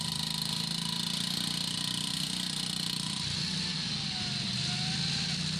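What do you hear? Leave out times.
Riding lawn mower engines running steadily as lifted mowers on mud tyres are driven through mud.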